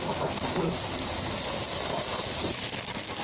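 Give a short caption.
Spicy red chili-oil broth boiling hard in a wok, a steady hiss, as slices of marinated beef are dropped in and begin to cook.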